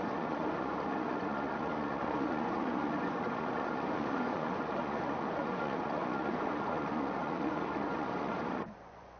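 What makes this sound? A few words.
outboard motor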